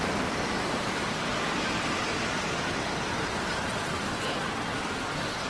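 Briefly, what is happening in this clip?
City street ambience.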